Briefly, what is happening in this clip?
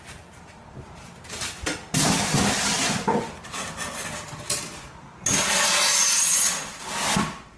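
Cardboard shipping-box flaps being pushed open and polystyrene foam packing pieces scraped free and lifted out: bursts of rubbing and scraping with a few knocks.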